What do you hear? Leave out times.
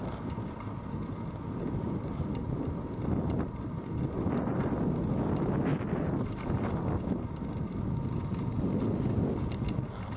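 Wind buffeting the microphone of a handlebar-mounted GoPro Hero 2 on a moving bicycle: a loud, steady low rumble that swells and dips with the airflow.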